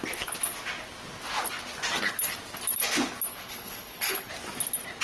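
A West Highland White Terrier and a Wheaten terrier puppy play-fighting, making several short dog noises among quick clicking and scuffling sounds.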